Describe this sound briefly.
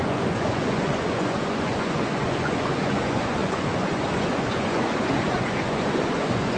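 River water rushing steadily over a shallow, rocky bed: an even, continuous rush of a fast riffle.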